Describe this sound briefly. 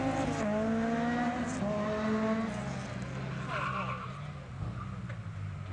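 Race car engines driven hard, the revs sweeping up through each gear and dropping at every shift and lift.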